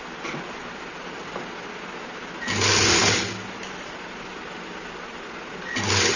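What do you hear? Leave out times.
Industrial sewing machine stitching in several short bursts.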